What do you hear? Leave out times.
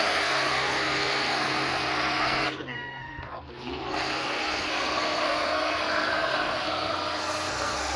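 Chemical Guys pressure washer rinsing foam off a car: the water jet hisses against the paint, wheel and pavement over the steady hum of the washer's pump motor.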